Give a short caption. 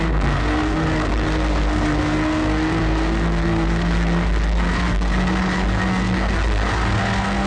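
Dirt-track race car's engine heard from inside the cockpit, running hard under a constant loud noise.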